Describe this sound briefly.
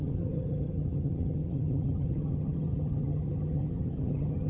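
Steady low rumble of airflow and jet engines heard inside the cabin of an easyJet Airbus airliner descending on approach to land.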